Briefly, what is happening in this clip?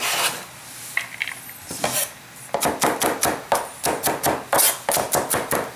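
Chef's knife chopping diced onion on a plastic cutting board.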